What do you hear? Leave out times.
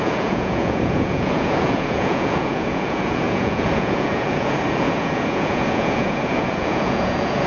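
Moscow Metro 81-765.2 'Moskva' train in the station: a loud, steady rumble with thin, high electric whines from the train's traction equipment.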